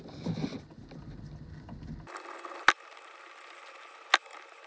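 A screwdriver working the screws on the face of a twist-lock plug, with handling rustle and two sharp clicks about a second and a half apart in the second half.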